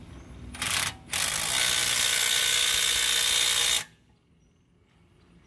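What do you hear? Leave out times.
Cordless impact wrench hammering on a front suspension bolt of the new lower control arm to tighten it: a short burst.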